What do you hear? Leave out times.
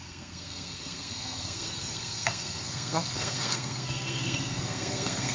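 Handling noise.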